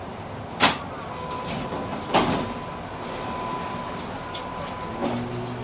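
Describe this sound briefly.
Inside a tram.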